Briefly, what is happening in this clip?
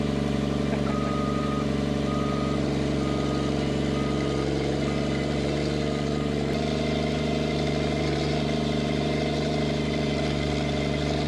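Snowcat's diesel engine running steadily.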